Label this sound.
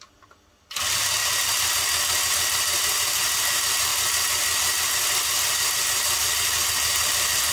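air compressor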